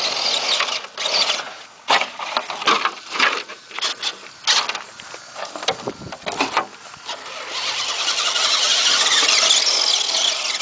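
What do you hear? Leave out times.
Radio-controlled scale crawler truck's motor and gears whining high-pitched in bursts as the throttle is worked, rising and dropping off, with short pauses between runs while it climbs a loose rock pile.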